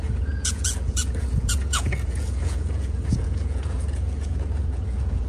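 Two-week-old puppies squeaking faintly, with a cluster of light scratches and taps from about half a second to two seconds in as they shuffle on the backdrop, over a steady low hum.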